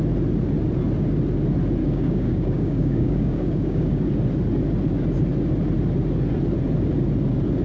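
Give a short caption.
Steady low rumble of an Airbus A321's jet engines and rushing air, heard inside the passenger cabin during the climb after takeoff.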